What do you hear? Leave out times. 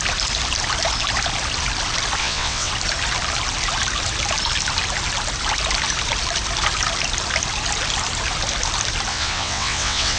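Small shallow brook bubbling and trickling over stones, a steady babble made of many small splashes.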